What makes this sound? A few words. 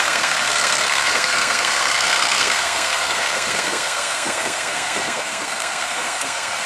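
tractor engine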